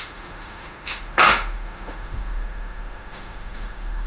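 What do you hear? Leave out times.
A baseball card pack's wrapper being torn open and crinkled by hand.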